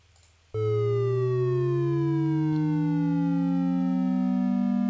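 Two triangle-wave oscillators from a p5.js sketch start together about three-quarters of a second in, panned one left and one right. One glides down from 440 Hz and the other glides up from 110 Hz, and they close on each other until they nearly meet at 220 Hz near the end. The falling tone drops fastest at first and slows as it approaches.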